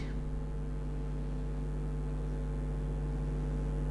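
A steady low hum with several overtones, unchanging throughout.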